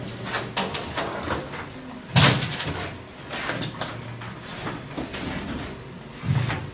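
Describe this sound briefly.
Blackboard eraser wiping chalk off a chalkboard in repeated sweeping strokes.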